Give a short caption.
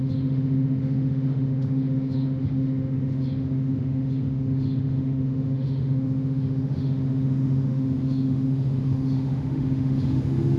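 Steady low hum of an idling engine.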